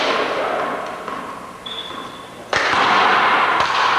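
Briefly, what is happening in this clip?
A handball being slapped by hand and smacking off the wall and the wooden floor of a one-wall court: a string of sharp, uneven smacks that echo in the gym.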